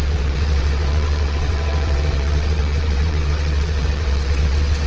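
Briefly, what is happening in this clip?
Road traffic passing a railroad crossing: a steady low rumble of cars going by, with faint held tones sounding a few times.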